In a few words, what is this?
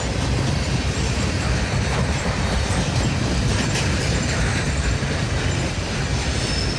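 freight train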